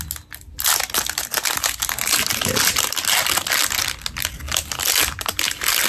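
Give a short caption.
A foil trading card pack being torn open and its wrapper crinkled in the hands.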